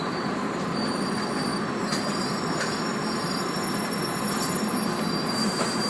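Inside a JR 115-series electric train slowing along a station platform: the steady rumble of the car's running gear, with a thin high brake or wheel squeal coming and going.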